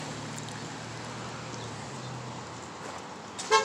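Steady low hum of street traffic, then a single short vehicle horn toot near the end.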